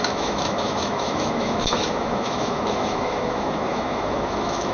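Scissors cutting through fabric and a pinned paper pattern: a run of quiet snips, with one sharp click a little under two seconds in.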